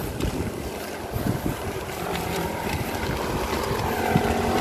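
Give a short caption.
Wind buffeting the microphone of a camera riding on a moving bicycle, with rumbling road noise underneath.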